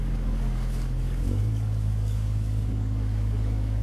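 Canal tour boat's motor running steadily with a low hum, its note shifting slightly about one and a half seconds in.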